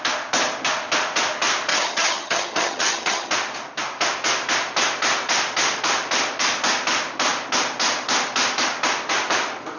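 A wooden mallet beating a metal sheet flat on the floor, for the back panel of a sheet-metal almirah. The strikes are loud and rapid, about four a second, starting a moment in and going on steadily.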